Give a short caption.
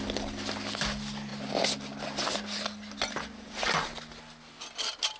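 Irregular clicks, clinks and rustling of camping cookware, utensils and gear being handled by hand.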